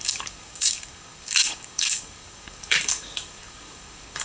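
Sticky homemade slime being kneaded and pulled apart by hand, giving about six short, sticky pops and squelches spread over a few seconds.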